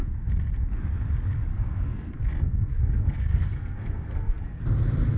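Wind buffeting an action camera's microphone: a steady low rumble and rush that gusts harder a little after four and a half seconds in.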